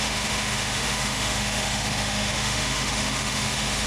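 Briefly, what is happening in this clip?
Large sawmill band saw running steadily while it rips a big teak log, a constant machine hum under the hiss of the blade cutting through the wood.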